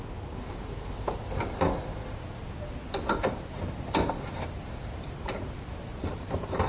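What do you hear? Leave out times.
Hand tools clicking and clinking against metal: a dozen or so separate, irregular clicks and knocks.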